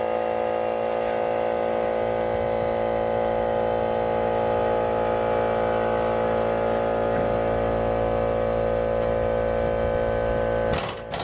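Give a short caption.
Pneumatic impact wrench rattling in short bursts as it works loose 17 mm hitch bolts.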